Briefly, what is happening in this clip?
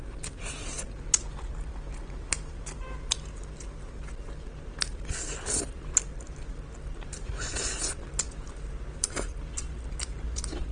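Close-miked eating of braised ribs: chewing with many small wet clicks and smacks. A few longer tearing sounds come as meat is pulled off the bone, and a low steady hum lies underneath.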